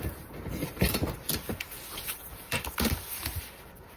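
A clear acrylic ruler being picked up and laid down on paper over a cutting mat: a few light clicks and taps of plastic, the two sharpest about three seconds in.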